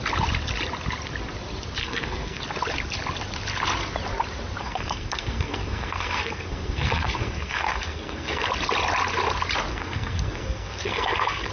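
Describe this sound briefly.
Hands groping and sloshing in shallow muddy water.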